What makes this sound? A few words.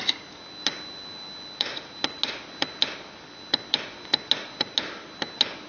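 push button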